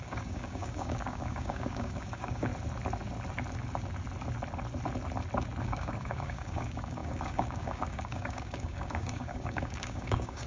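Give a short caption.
A pot of brown lentils boiling on the stove: a steady bubbling with many small irregular pops, a few of them louder.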